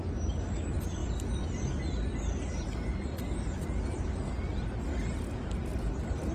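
Small birds chirping repeatedly over a steady low rumble.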